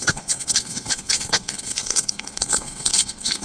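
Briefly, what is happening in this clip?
Close-miked metal pick scraping and picking packed dirt and lint out of a phone's grille openings: a rapid, irregular run of sharp scratchy clicks and scrapes.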